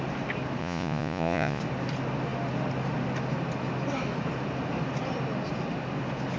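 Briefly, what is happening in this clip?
Steady interior running noise of a JR Hokkaido 789 series electric train at speed: an even low rumble of wheels on rail and car body.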